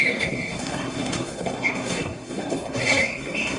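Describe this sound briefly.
Hand crank of a rope block-and-tackle pulley hoist being wound to lift a shelved rack out of a chest freezer, with the pulleys and crank giving short squeaks and clicks, repeated irregularly.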